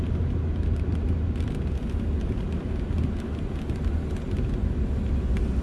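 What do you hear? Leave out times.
Steady low rumble of a car's cabin in slow traffic during heavy rain, with rain hissing on the car's body and windshield.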